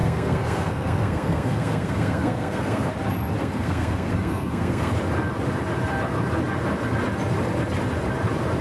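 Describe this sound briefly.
Lorain 80-J cable shovel running while it is worked, heard from inside its machinery house: the steady, loud Caterpillar diesel engine, mixed with the clatter of the winch drums, gears and wire ropes.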